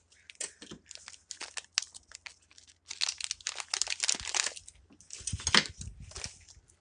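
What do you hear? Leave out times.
MRE plastic packaging crinkling and rustling in the hands as a food pouch is handled, in irregular bursts, with a dull bump against the table now and then.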